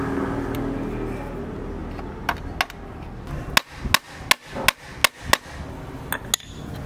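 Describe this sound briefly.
Hammer tapping on a small wooden frame: two light taps.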